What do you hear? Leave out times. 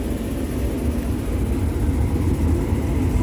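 Tyne and Wear Metrocar electric train pulling away from the platform.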